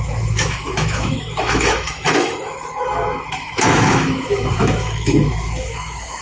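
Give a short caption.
Caterpillar E120 hydraulic excavator digging: its diesel engine drones low under a series of irregular metal clanks and knocks from the working boom and bucket.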